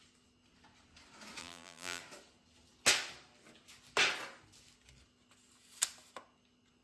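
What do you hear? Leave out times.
Soft rustling of hands working shrimp through a breadcrumb coating in a stainless steel bowl.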